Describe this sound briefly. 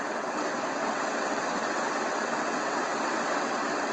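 Hitachi TRK-8240RM boombox radio hissing with steady static between stations while its tuning knob is turned.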